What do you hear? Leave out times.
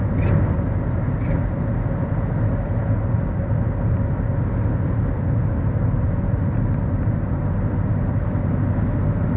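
Mercedes-Benz W124 driving at a steady cruise, heard from inside the cabin: an even engine hum under tyre and road noise.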